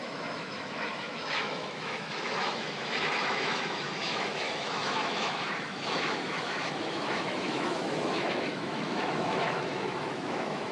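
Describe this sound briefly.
Jet airliner's engines at takeoff power during its takeoff roll and climb-out.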